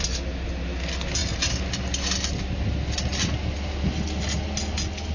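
Small metal bolts and washers clinking and rattling as they are handled and fitted, many quick clicks, over a steady low hum.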